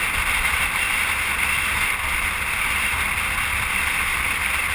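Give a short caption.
Steady rushing wind noise over a low rumble, unbroken and even in level.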